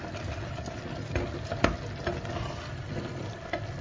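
Wooden spatula stirring tomato masala in a pressure cooker, knocking sharply against the pot several times, over a steady sizzle of the masala cooking in oil.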